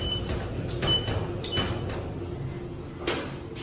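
Schindler 3300 elevator car buttons being pressed, each press answered by a short high beep: three beeps in the first two seconds, with clicks of the buttons, then another click about three seconds in.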